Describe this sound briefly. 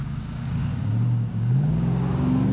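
Nissan Y62 Patrol's V8 running through a Pacemaker exhaust with only a centre muffler and the secondary cats deleted.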